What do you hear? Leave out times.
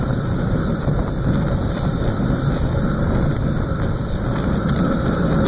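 Riding noise picked up by a dashcam's microphone on a Suzuki GrassTracker BigBoy motorcycle: a steady hiss of wind and road with the bike's engine running underneath.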